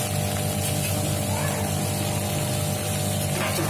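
Soy-sauce-glazed chicken drumsticks sizzling steadily in a nonstick frying pan, with a brief knock near the end.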